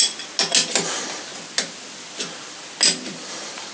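Allen key clicking against the locking bolts of a Schaublin SV52 milling head as they are tightened: a few sharp metallic clicks at uneven intervals, the loudest about three seconds in.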